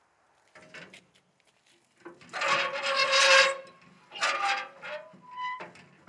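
Crank wheel of a Lone Star Grillz Santa Maria grill being turned in several pushes to raise or lower the grate, its metal crank and lift mechanism grinding and squeaking. The longest and loudest grind comes about two and a half seconds in, and a short squeak sounds near the end.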